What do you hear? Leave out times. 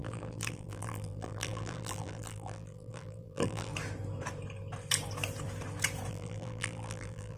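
A person eating fried noodles: chewing and mouth smacks with many small, irregular clicks as wooden chopsticks take noodles from the plate. A faint steady hum lies underneath.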